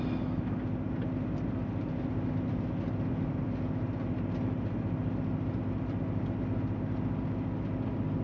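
Steady drone of a Kenworth truck's diesel engine heard inside the cab, a constant low hum over an even hiss.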